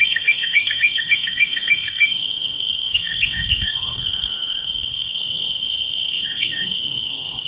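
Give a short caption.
Cicada drone.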